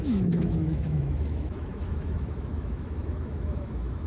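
A single low cooing call, falling in pitch, about half a second in, over a steady low traffic rumble.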